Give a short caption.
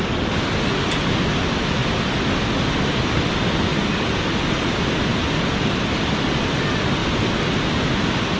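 Steady rush of a fast-flowing river, with a few sharp clicks and knocks from the metal frame of a folding camp cot being unfolded and set up.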